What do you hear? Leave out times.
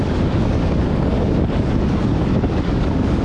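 Wind buffeting the microphone: a loud, steady rumbling rush with no let-up.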